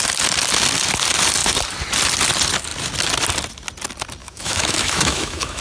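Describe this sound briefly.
Dry leaf litter, twigs and pine needles rustling and crackling as a hand pushes through them close to the microphone, in irregular bursts with short pauses.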